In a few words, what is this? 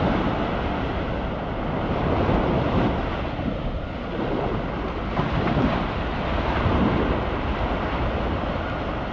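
ocean waves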